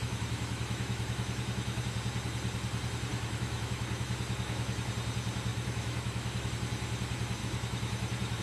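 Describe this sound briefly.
Front-loading washing machine running, a steady low motor hum with a fast, even pulse that does not change.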